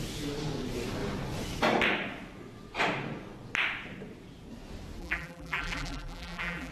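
A three-cushion billiards shot: the cue strikes the cue ball about one and a half seconds in, then the carom balls give a series of sharp clicks against each other and the cushions, three loud ones and then a few softer ones.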